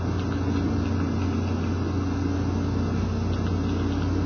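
Steady low hum and hiss of background room noise, with a couple of faint ticks.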